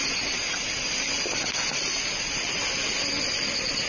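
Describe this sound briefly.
Steady high-pitched drone of forest insects, a chorus of several layered tones.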